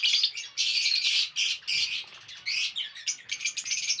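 A flock of caged small parrots calling loudly, with many high-pitched squawks and chirps overlapping in bursts and short gaps between them.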